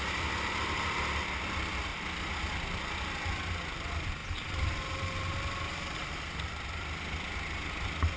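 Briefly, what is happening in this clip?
Indoor racing go-kart running at speed on the track.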